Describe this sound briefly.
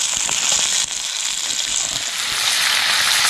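Sausages frying in a hot skillet over a campfire.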